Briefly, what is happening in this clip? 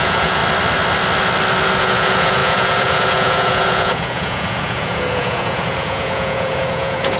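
Engine of a Ural truck fitted with a hydraulic timber crane, running steadily under load while the crane lifts cut pine logs onto its bed. The sound shifts abruptly a few times.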